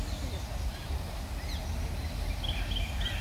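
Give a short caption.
Small birds chirping and calling in the background, many short high notes scattered throughout, over a steady low rumble.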